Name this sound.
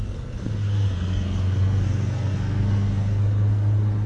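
vehicle engine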